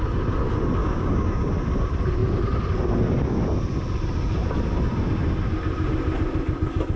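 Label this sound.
motorcycle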